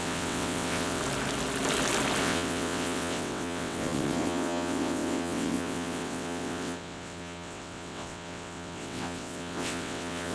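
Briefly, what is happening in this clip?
Commercial kitchen noise: the range's exhaust hood fan runs with a steady low hum while the stove gives a continuous crackling sizzle.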